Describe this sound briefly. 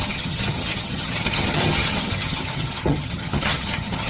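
Clear plastic wrapping on a rolled-up mattress rustling and crinkling as it is pulled and worked loose by hand.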